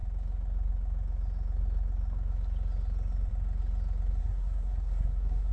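A vehicle engine idling nearby: a steady low rumble.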